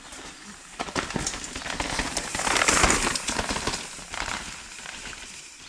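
A mountain bike riding past on a rocky dirt trail, its tyres crunching and rattling over stones. The sound grows louder to a peak about two and a half seconds in, then fades as the bike rides away.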